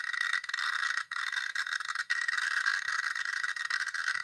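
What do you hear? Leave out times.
Geiger counter clicking so fast that the clicks run together into a steady crackling buzz. It is counting around 5,000 counts per minute from a radioactive thorium mineral (thorianite), a high radiation reading.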